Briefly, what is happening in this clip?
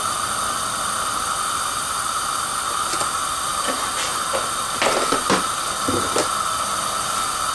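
Gas hob burner hissing steadily under a carbon steel frying pan as the oil heats.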